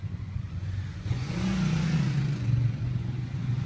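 Motorcycle engine accelerating past close by: its pitch rises about one and a half seconds in, then falls as it goes on, over the steady low running of a car engine.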